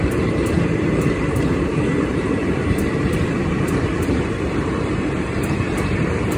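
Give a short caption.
Coaches of the Delhi Sarai Rohilla–Porbandar Express passenger train running past close by: a steady loud rumble and rattle of wheels on rail.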